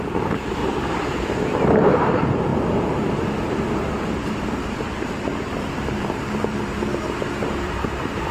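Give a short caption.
Rushing, splashing water from the tall jets of a large fountain show.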